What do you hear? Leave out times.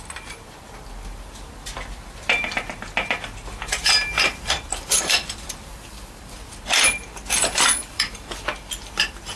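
Irregular metallic clinks and clicks of steel bolts, nuts and hand tools being handled and fitted, scattered through the whole stretch with a few louder knocks.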